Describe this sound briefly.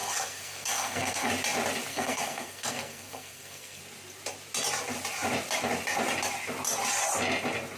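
Chopped onions dropped into hot oil in a metal kadai.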